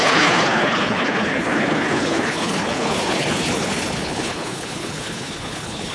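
Jet aircraft flying past: a loud rushing noise that is strongest about half a second in and then slowly fades, with a faint high whine that sinks a little in pitch.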